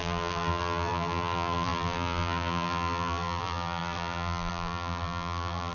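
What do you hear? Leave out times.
Boat motor running steadily at trolling speed with a low hum.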